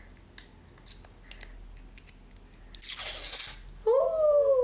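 Fingers clicking and crinkling faintly at a small pink plastic perfume compact, then a short loud ripping sound about three seconds in as its packaging is torn or peeled open. A woman then gives a drawn-out "oooh" that rises and falls in pitch and cuts off suddenly.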